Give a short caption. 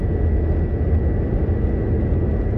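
Steady highway road noise inside a moving car's cabin: tyre and engine rumble at cruising speed, with a thin steady high tone throughout and a couple of faint clicks.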